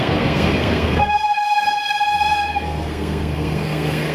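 Passenger coaches rumbling along the rails as two trains pass each other, with one steady locomotive horn blast lasting about a second and a half, starting about a second in.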